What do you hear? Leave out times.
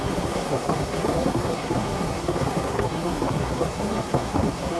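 Yamaha 115 hp outboard motor running steadily at cruising speed under the load of a towed ride tube, over the rush of the boat's wake.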